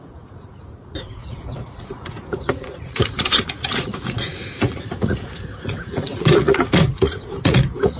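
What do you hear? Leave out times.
Irregular clinks, knocks and scrapes of metal engine parts handled by gloved hands: a new exhaust manifold gasket being fitted over the studs and the turbocharger being worked into place, with a few sharper knocks along the way.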